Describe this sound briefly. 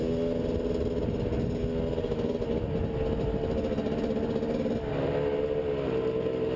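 Dirt bike engine running under way, its pitch rising and falling over and over with throttle and gear changes, above a steady low rumble.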